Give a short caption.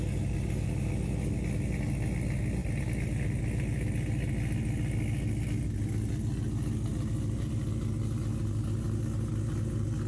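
408 cubic-inch V8 in a Chevrolet single-cab pickup idling steadily.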